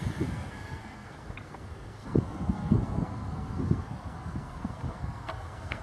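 Wind buffeting the microphone, irregular low rumbling gusts.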